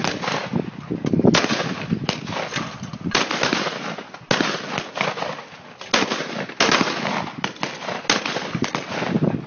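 Shotgun blasts from several guns firing in quick, irregular succession at a flush of clay targets, about one to two shots a second with some pairs close together, each shot trailing off in a short echo.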